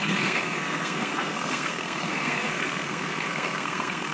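A chorus of frogs calling steadily, with louder patches of calling every second or so.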